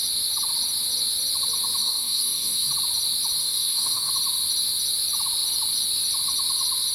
油茶園, 五城村 Yuchih Township - In the morning
Cicada sounds, Birds called, early morning
Zoom H2n MS+XY
Yuchi Township, 華龍巷43號, June 2016